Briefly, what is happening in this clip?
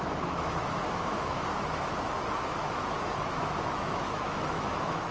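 Steady rushing, hiss-like background noise.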